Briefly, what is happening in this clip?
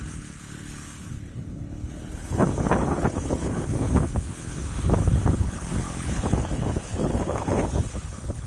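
1986 Honda Big Red 250ES three-wheeler's single-cylinder four-stroke engine being ridden and revved.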